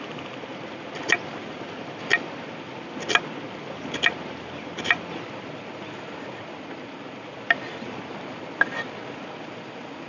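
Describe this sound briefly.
A large kitchen knife chopping onion on a wooden cutting board.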